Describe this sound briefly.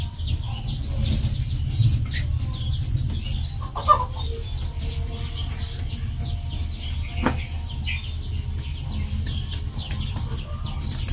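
Cloth rag rubbing and flapping as a freshly washed acrylic plate is wiped dry by hand.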